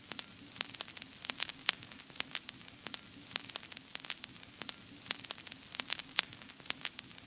Vinyl Dust 001
turntable, dust, static, hiss, noise, crackle, Vinyl